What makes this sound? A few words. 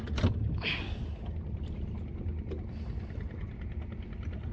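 boat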